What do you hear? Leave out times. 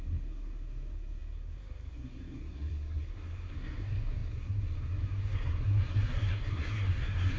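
2008 Audi A5's 3.2-litre V6 idling.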